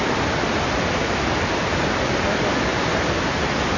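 Waterfall at Shannon Falls: a steady, unbroken rush of falling water.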